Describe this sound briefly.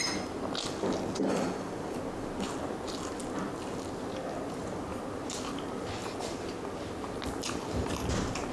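Close-up eating sounds of rice and curry eaten by hand: wet chewing and lip smacks, with fingers squishing and mixing rice on a steel plate. Irregular sharp clicks and clinks run through it.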